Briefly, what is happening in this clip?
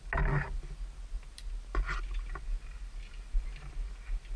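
Metal clinks and rattles of zipline hardware, the carabiners and trolley pulley on the rider's lanyards knocking together.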